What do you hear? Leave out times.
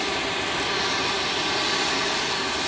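Steady jet aircraft noise at an airport: a constant rumble with steady whining tones on top.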